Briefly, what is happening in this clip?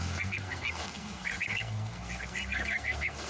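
A small group of goslings peeping: quick runs of short, high calls in clusters.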